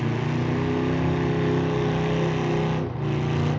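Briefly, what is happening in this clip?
Several demolition derby cars' engines running and revving up and down under load.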